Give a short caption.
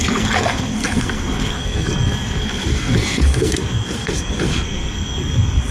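Low steady rumble of water and wind around a fishing boat.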